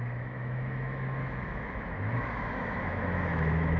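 Engine of an R34 Nissan Skyline running at low revs as the car drives slowly past. The note changes about three seconds in and grows louder as the car draws alongside near the end.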